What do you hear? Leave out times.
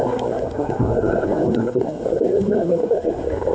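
Scuba divers breathing underwater through their regulators.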